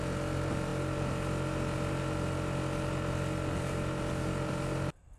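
Micro skiff's outboard motor running steadily under way, with water rushing along the hull. It cuts off abruptly about four and a half seconds in, leaving only faint outdoor sound with a few small clicks.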